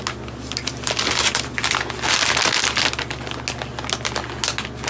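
Clear plastic packaging bags crinkling and rustling as they are handled, in irregular bursts, loudest about two and a half seconds in.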